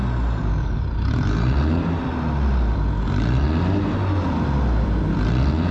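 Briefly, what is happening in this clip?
Mitsubishi Strada Triton pickup's diesel engine running.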